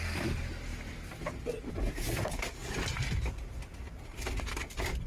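Scattered knocks and rattles of a metal-framed seat and engine cover being lifted and shifted aside, several separate bangs a second or so apart.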